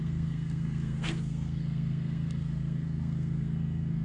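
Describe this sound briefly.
Steady low drone of a motor running at an even pitch throughout.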